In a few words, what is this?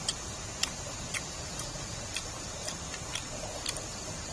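chewing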